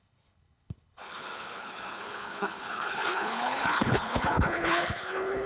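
Porsche 911 GT3 RS flat-six accelerating hard away, its engine note climbing steeply in pitch as it revs up, with several sharp cracks about halfway through. It starts after about a second and a half of near silence broken by two small clicks.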